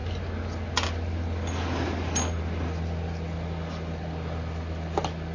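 Small metal screws being backed out and set down on a wooden bench: a few sharp clicks and taps, one with a brief metallic ring, and a quick double click near the end, over a steady low hum.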